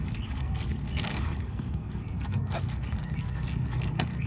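Tortoises fighting: a few sharp knocks and scrapes of shell against shell and gravel, scattered irregularly over a low steady background noise.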